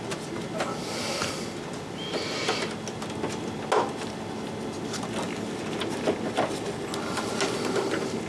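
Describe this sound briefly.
Occasional sharp clicks and light clatter of plastic parts and wire connectors being handled and fitted during projector reassembly, over a faint steady hum.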